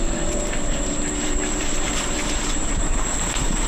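Insects trilling steadily in the background, a high, unbroken tone, with a faint low hum beneath and one sharp click about three and a half seconds in.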